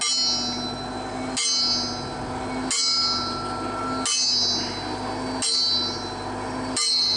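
Drill rig pounding its drill steel down into the ground: six heavy metallic clangs, evenly spaced about a second and a half apart, each ringing on briefly. The rig's engine hums steadily underneath.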